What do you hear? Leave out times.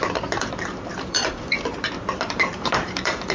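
Spoons stirring slime mixture in glass bowls, with irregular clinks and scrapes against the glass.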